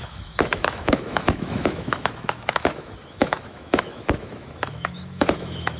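Fireworks and firecrackers going off around the neighbourhood: a rapid, irregular string of sharp pops and bangs, several a second. A low steady hum comes in about four and a half seconds in.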